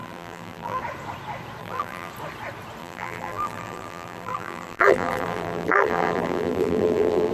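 Dog barking twice, two sharp loud barks about a second apart, after a few faint whines.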